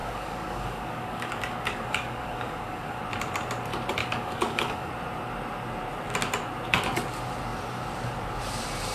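Computer keyboard typing in three short bursts of key clicks, over a faint steady hum.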